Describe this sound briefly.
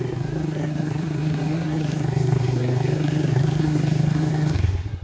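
Unmuffled 2013 Honda CB125E single-cylinder four-stroke engine, straight out of the exhaust header, running steadily at idle.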